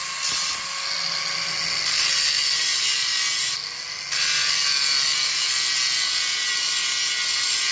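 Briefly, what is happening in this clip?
Electric angle grinder grinding the steel teeth of a gear clamped in a vise, in repeated passes. The motor whine dips in pitch each time the disc bites and recovers between passes, under a harsh grinding hiss.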